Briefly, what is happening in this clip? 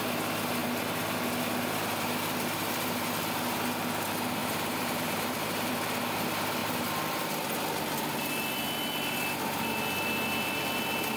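Sonalika DI 745 tractor's three-cylinder diesel engine running while driving, heard close from the driver's seat.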